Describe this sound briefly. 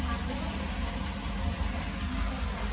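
A steady low mechanical hum, like a running motor.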